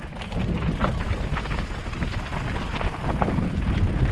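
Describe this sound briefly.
Mountain bike riding over a rocky trail: tyres rolling on stone and gravel, with frequent knocks and rattles as the bike crosses rocks, under a steady rush of wind on the microphone.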